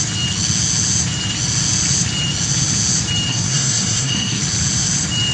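Outdoor field ambience: a short high chirp repeating about once a second, with a pulsing higher trill between the chirps, over a steady low rumble.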